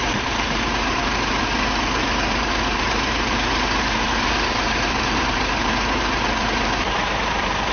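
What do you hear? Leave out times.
Diesel engine of a parked fire engine idling steadily: a low drone with a steady hum on top.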